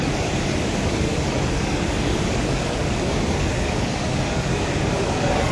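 Steady indoor background noise: an even, low hum like a shopping centre's air conditioning, with no distinct events.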